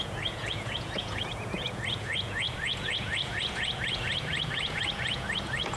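A songbird singing: a long, even series of quick down-slurred whistled notes, about five a second, growing louder through the middle and fading near the end.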